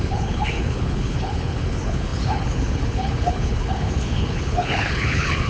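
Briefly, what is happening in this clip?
An animal repeatedly calling a short, slightly rising note, over and over at an uneven pace, over a steady low rumble.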